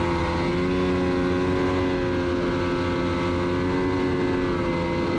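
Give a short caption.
Snowmobile engine running at high, steady revs under load through deep powder.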